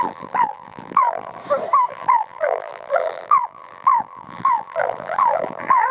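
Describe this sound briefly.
Several hunting hounds baying in rapid, repeated calls while working the fresh scent of a bear.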